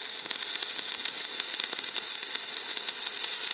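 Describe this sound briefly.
Stick (manual metal arc) welding with a 2.5 mm Phoenix Grün T RR12 rutile electrode at about 100 amps, laying a fillet weld: the arc gives a steady crackling sizzle, dense with fine pops. The electrode is dragged resting on the joint.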